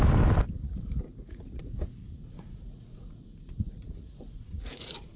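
Boat under way with heavy wind noise on the microphone, cut off abruptly under half a second in. Then quiet, with scattered small clicks and knocks from handled fishing tackle and the jon boat, and a brief hiss about four and a half seconds in.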